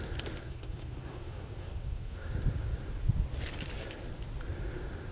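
A dog's metal collar tags jingling in two short bursts, about half a second in and again near four seconds.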